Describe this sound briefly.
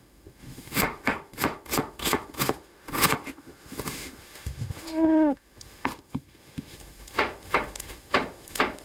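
Knife chopping raw potato on a wooden cutting board.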